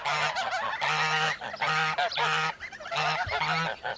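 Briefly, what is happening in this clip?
A flock of domestic geese honking, many calls overlapping one after another without a break.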